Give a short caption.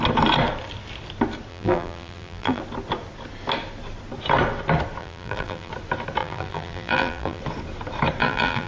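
Irregular metallic clicks, clinks and knocks as the aluminum work table and its adjustment bolt are handled and fitted onto an unpowered 1x30 belt sander.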